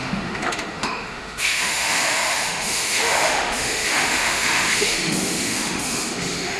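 A few light metallic clicks, then a steady hiss of escaping compressed air from the machine's pneumatic line that starts suddenly about one and a half seconds in and carries on.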